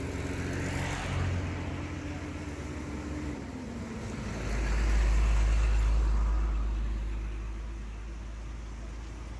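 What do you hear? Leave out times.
Road-traffic rumble on a bridge, with vehicles passing.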